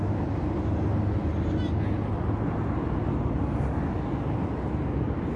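Steady city road traffic: a continuous hum of car engines and tyre noise from a busy street.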